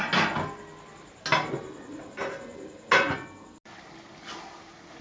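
A spatula scraping and knocking against a metal kadai as chopped onion, tomato and capsicum are stirred. There are about four sharp strokes in the first three seconds, then softer stirring.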